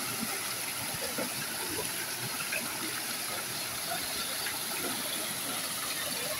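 Steady rush of running water, an even hiss with faint scattered ticks.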